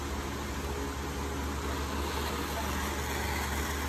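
Gas torch flame blowing steadily onto gold on a charcoal block: a continuous even rushing noise with a steady low hum underneath.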